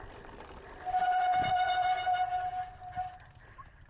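A vehicle horn sounding one long, steady blast of about two seconds, starting about a second in.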